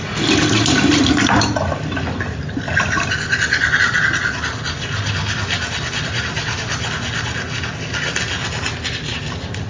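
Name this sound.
toothbrush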